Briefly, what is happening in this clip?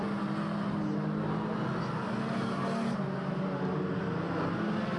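Several banger racing cars' engines running hard together as the pack races, their pitches drifting up and down with throttle.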